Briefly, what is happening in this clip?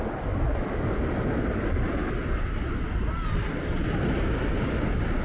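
Beach ambience: small waves washing onto a sandy shore.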